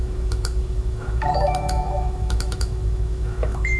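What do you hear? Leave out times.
Scattered computer mouse clicks and key taps.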